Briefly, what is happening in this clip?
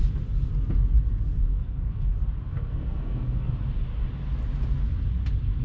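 Low, steady road rumble from a Tesla electric car rolling slowly over wet pavement and easing toward a stop, with a faint tyre hiss and a few faint clicks.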